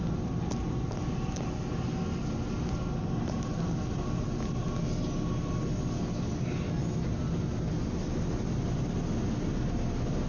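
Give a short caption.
Inside a Korail electric commuter train running through a station without stopping: a steady low rumble of wheels on rail.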